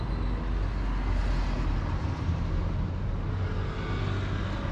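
Motor vehicle engine and tyre noise going by: a steady low rumble that swells about one to two seconds in, then eases.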